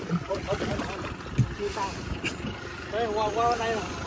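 Steady low rumble and wind noise on a small boat at sea, with a few handling knocks and a man's voice briefly near the end.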